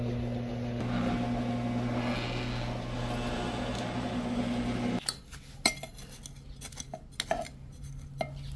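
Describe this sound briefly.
Scattered clinks and taps of terracotta flower pots and a garden trowel being handled.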